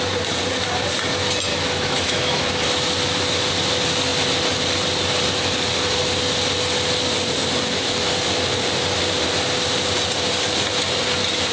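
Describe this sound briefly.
High-pressure gas burner flames hissing steadily under a steel karahi, with the chicken karahi sizzling in desi ghee.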